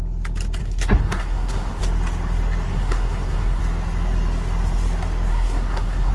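Car engine idling, heard from inside the cabin as a steady low hum, with a few light clicks and rustles of handling, the clearest about a second in.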